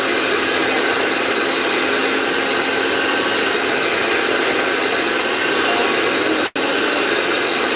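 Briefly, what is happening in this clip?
Handheld electric mixer running steadily, its beaters whisking cake batter in a plastic bowl: an even motor whir with a steady hum.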